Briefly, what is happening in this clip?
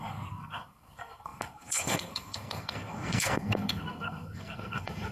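Chow chow puppies playing in a cage.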